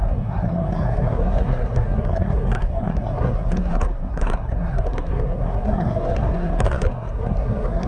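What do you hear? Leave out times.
Steady loud rumble of wind and road noise on a bicycle-mounted GoPro riding along a city road in car traffic, with scattered short clicks and knocks.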